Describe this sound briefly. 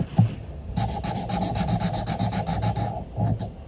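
Marker tip rubbing on paper in short back-and-forth colouring strokes, faint.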